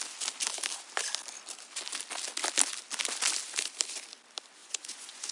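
Footsteps through dry leaf litter and twigs: faint, irregular crackling and snapping.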